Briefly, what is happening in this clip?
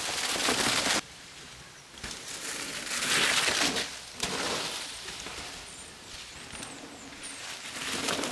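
Tyres of a Canyon Sender downhill mountain bike rushing through dry fallen leaves and loose dirt as it passes, in three swells of hiss.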